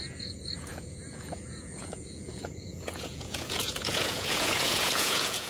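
Leaves and brush rustling as someone pushes through dense vegetation on foot, building to its loudest about four and a half seconds in.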